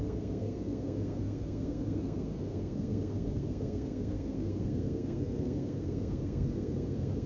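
A steady low rumble with a hum in it, unchanging in level, with a few faint ticks.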